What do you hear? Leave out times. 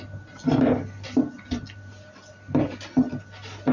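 Dough being kneaded by hand in a glass bowl.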